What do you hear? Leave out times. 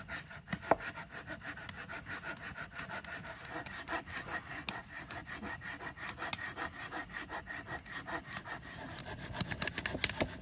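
Firewood being sawn by hand with quick back-and-forth strokes.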